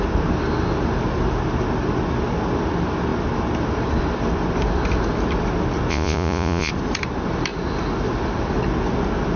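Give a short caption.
Steady background noise throughout.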